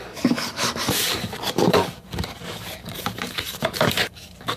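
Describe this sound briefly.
Camera packaging being unboxed by hand: a cardboard box and its wrapping rustling, crinkling and tearing in irregular bursts, with sharp clicks and knocks of handling.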